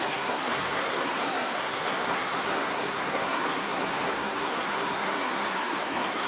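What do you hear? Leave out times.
Fast, shallow river rushing over rocks.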